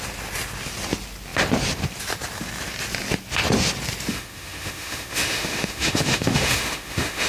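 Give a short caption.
Toe joints cracking under a chiropractor's hands.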